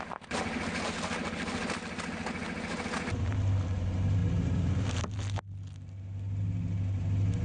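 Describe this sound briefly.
Chevrolet Silverado pickup truck's engine running as its tyres roll over gravel and crush a box of plastic-wrapped Twinkies.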